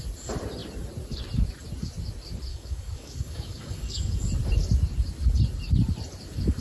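Wind buffeting the microphone in uneven gusts, with faint, scattered high bird chirps.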